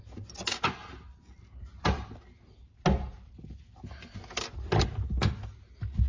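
Steel bolt and washer clinking against the metal base plate of a folding seat as they are set into a slotted hole: a string of sharp metallic clicks and taps, the loudest two about two and three seconds in.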